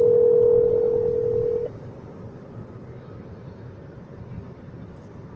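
Telephone ringback tone over a phone's speaker. A steady tone sounds for about two seconds, pauses for about four, and starts again at the very end, the on-off ringing pattern of a call that has not yet been answered. Low road noise from the moving car runs underneath.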